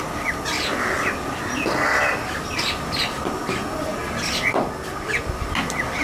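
Birds chirping and calling, with two sharp clicks about a second apart, a little past the middle, that are the loudest sounds.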